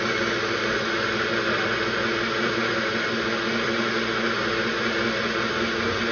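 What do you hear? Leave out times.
An engine running steadily: an even hum with several held tones over a rushing background, starting abruptly and not changing.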